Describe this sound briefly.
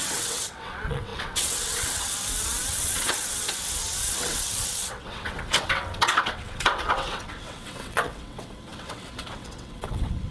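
Paint spray gun on an extension pole spraying top coat onto metal rain gutters. The steady hiss comes with each trigger pull.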